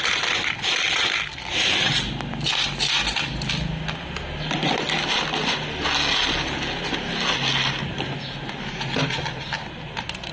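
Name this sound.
cat eating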